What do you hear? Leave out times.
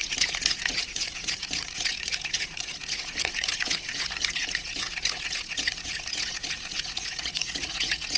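A spoon stirring borax powder into water in a plastic cup, a continuous rapid scraping and swishing as the borax is dissolved.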